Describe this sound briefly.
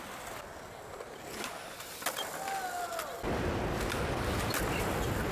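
Skateboard wheels rolling over a concrete skatepark, with sharp clacks of the board hitting a ledge and the ground.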